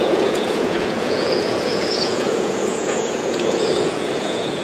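Storm wind blowing hard with rain across a sailboat's deck, a steady rush with a thin high whistle from the rigging coming and going over it. It starts to fade near the end.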